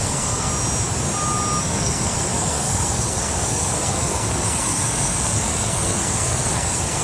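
Steady outdoor background noise, a low rumble and hiss like distant traffic, with a few short high beeps about a half and one and a half seconds in and again near the end.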